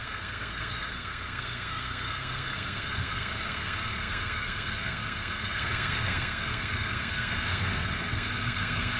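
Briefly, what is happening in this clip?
Motorcycle engine running steadily at low speed, a continuous low rumble picked up by a camera mounted on the bike.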